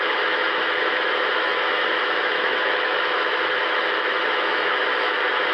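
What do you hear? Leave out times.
Harbor Freight angle grinder with an abrasive disc: a short burst that rises and falls in pitch.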